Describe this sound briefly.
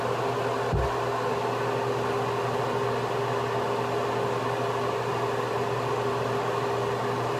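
Steady room hum with a faint hiss and a few held low tones, like a running fan or appliance.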